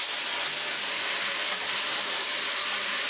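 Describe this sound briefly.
Chopped onions, celery and green peppers sizzling as they fry in a stainless steel pot, stirred with a metal spoon that knocks lightly against the pot now and then.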